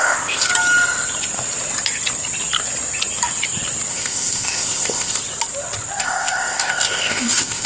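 People eating soup with noodles: spoons and forks clinking now and then against bowls, and soft slurping, over a steady high-pitched tone in the background.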